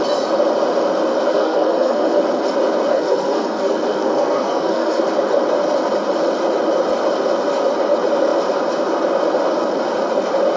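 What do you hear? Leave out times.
Freight train's boxcars rolling past close by: a steady clatter and rumble of steel wheels on the rails.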